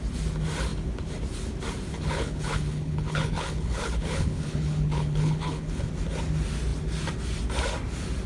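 Graphite pencil scratching on sketchbook paper in a run of short, faint strokes, several a second.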